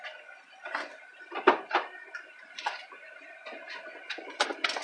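Irregular knocks, clunks and rustling from someone rummaging through a dumpster, heard from inside a car with its door open. The loudest clunks come about one and a half seconds in, and the knocking grows busier near the end.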